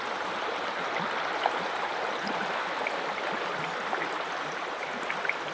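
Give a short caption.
Shallow river running over a stony bed, a steady babble of water. A few light clicks and taps are scattered through it.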